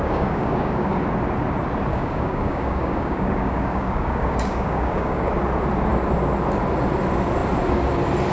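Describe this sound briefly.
Steady road traffic noise, an even low rumble, with a few faint clicks scattered through it.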